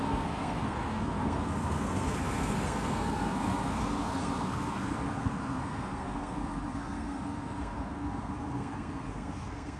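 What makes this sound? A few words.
ship engine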